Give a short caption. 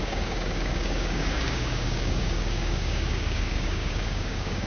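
Steady rain falling on a wet street and an umbrella, with motor traffic passing.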